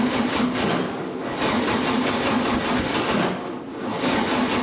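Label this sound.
car engine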